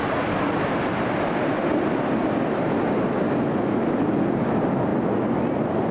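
Jet aircraft flying overhead unseen, a loud steady rush of engine noise.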